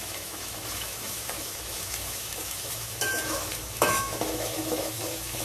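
Chopped tomatoes, onions and garlic sizzling in hot oil in an aluminium kadai as they are sautéed and stirred with a spoon. The spoon scrapes and knocks against the pan a few times about two and a half to three and a half seconds in.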